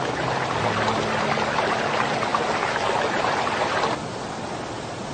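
Rushing river water, a steady hiss with a fine crackle, that cuts off sharply about four seconds in, leaving a fainter hiss.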